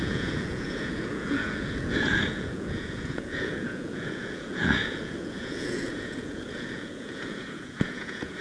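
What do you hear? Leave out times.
Inline roller skate wheels rolling and scraping on a hard court, a steady rumble, broken by a few sharp knocks of hockey sticks during play.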